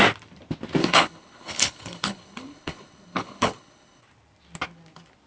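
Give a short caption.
Packing tape being ripped off a taped cardboard parcel in a run of short tearing strips, with crinkling of the tape and box wrapping.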